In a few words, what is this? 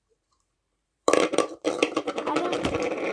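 slime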